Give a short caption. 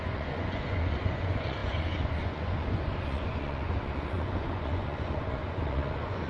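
Jet engines of a Boeing 737-800 at takeoff power as it climbs away, heard as a steady, distant rumbling roar.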